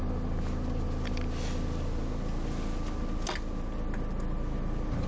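Iveco Stralis 500 truck's diesel engine idling steadily, heard from inside the cab. A single sharp click comes about halfway through.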